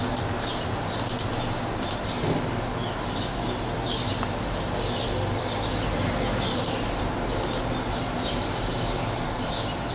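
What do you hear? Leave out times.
Computer mouse clicking.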